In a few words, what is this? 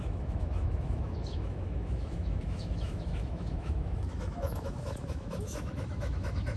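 dog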